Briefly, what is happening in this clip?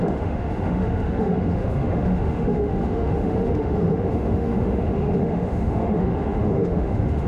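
JR West 207 series electric multiple unit running at speed, heard from the driver's cab: a steady rumble of wheels on rails with a humming tone underneath.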